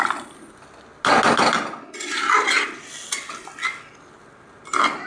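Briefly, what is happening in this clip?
Steel spatula stirring a watery egg and cauliflower curry in a kadhai, scraping and clinking against the pan in irregular strokes.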